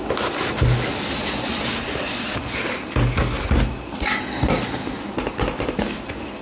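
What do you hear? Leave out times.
Cardboard packaging being handled: a Blu-ray box set pulled out of its thin cardboard slipcase and both set down on a table.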